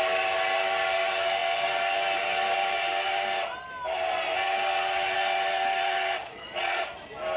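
Steam locomotive's chime whistle blowing a chord of several notes: two long blasts, a short one and a long one that runs on, the pattern sounded for a grade crossing.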